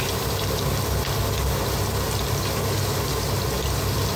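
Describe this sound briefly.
Chopped garlic, ginger and shallots frying in oil and butter in a pot: a steady sizzle over a low hum.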